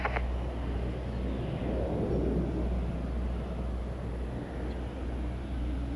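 Jet airliner engines making a steady low rumble, with a faint falling sweep in pitch about two seconds in.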